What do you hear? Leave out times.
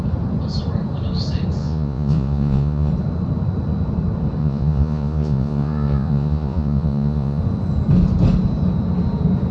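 Interior running noise of a Seattle streetcar.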